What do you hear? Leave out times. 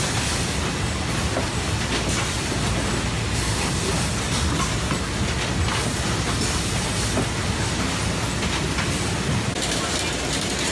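Citrus packing-line machinery running: a steady mechanical din of conveyors and the automatic box-packing machine, with scattered clicks and knocks.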